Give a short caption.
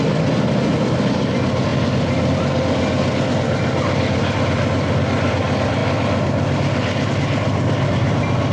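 Union Pacific diesel freight locomotives passing close by, with a steady engine drone and the rumble of wheels on rail.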